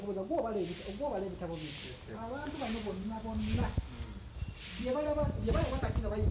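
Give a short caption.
Continuous conversational speech with no other clear sound.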